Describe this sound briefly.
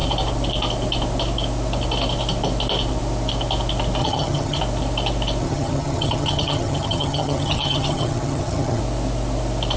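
Typing on a computer keyboard: runs of quick key clicks broken by short pauses.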